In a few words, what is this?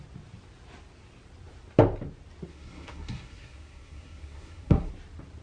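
knock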